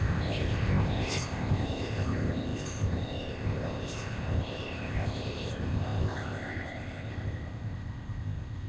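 Florida East Coast Railway intermodal freight cars rolling past on the rails: a steady heavy rumble with repeated high-pitched wheel squeals. The sound fades away near the end as the tail of the train moves off.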